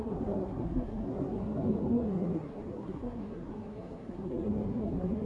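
Thunder rumbling in a long, rolling peal that swells to its loudest about one and a half seconds in, eases, then builds again near the end.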